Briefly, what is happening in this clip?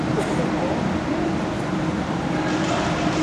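Steady, reverberant hall noise with indistinct voices in the background.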